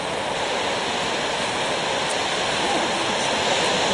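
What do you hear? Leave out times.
Sea surf breaking on rocks at the foot of sea cliffs.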